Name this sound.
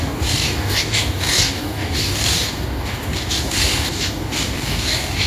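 traffic and birds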